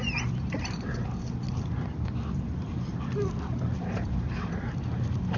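A dog giving a few faint, brief whines over a steady low rumble.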